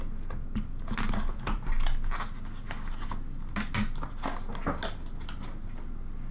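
Hands unwrapping and opening a cardboard box of trading cards: wrapping crinkling and cardboard rustling, with scattered clicks and a louder burst about one and a half seconds in.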